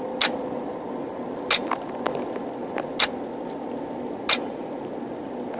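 A camera's lightning trigger firing the shutter as it senses lightning flashes: four sharp clicks about a second and a half apart, with a few fainter clicks between them, over a steady low hum.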